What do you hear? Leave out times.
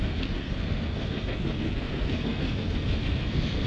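Double-stack intermodal container train rolling steadily past: the continuous noise of its well cars' wheels running on the rails.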